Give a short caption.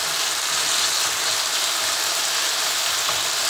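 Chicken pieces, onion and garlic sizzling steadily in hot oil in a wok over high heat, the chicken searing and browning.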